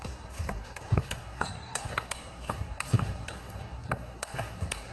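Table tennis rally: the ball clicks sharply off the rackets and the table in quick alternation, several times a second. Low thuds are heard underneath some of the hits.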